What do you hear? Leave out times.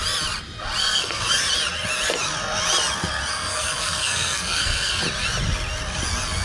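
Small electric motor and plastic gears of a 1/18-scale EazyRC Arizona Desert Storm RC truck whining steadily as it crawls over dirt and rocks, with a few sharp clicks of tyres on stones. Birds call throughout in the background.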